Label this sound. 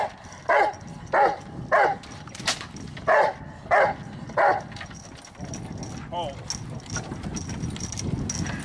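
dog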